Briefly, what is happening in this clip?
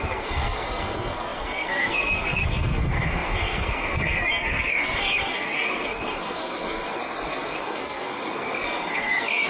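Small songbirds singing and calling, with repeated high chirps and trills, over steady background noise. Scattered low rumbles and thumps on the microphone come and go.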